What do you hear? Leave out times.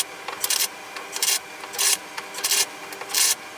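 Electric arc welding on a car's bare steel floor pan, tack and stitch welds for floor reinforcement.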